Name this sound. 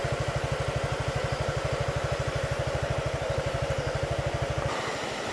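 motorcycle engine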